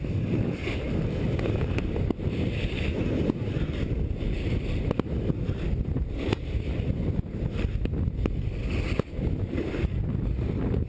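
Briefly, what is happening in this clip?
Wind buffeting a GoPro's microphone during a snowboard run, a loud steady rumble, with the board scraping over packed snow and occasional short knocks.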